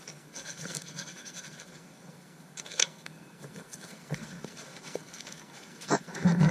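Sharp snaps from a wood campfire, with butter-fried mushrooms and onions sizzling quietly in a pan over it. Near the end a Pomeranian pushes right up against the microphone, and its fur rubbing and bumping the mic is the loudest sound.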